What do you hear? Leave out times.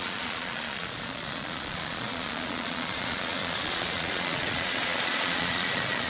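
Street traffic.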